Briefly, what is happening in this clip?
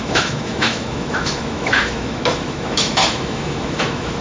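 A toddler eating from a bowl with a spoon: scattered light clicks and taps of the spoon in the bowl, mixed with small wet mouth sounds, with no even rhythm.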